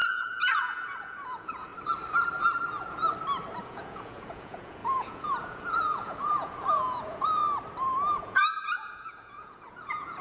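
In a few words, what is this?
puppy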